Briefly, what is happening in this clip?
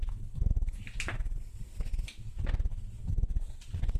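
Footsteps along a walkway in a rock tunnel, short irregular steps and scuffs, over a heavy low rumble of handling noise on a carried microphone.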